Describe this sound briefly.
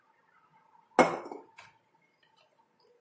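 Glassware knocking and clinking on a counter.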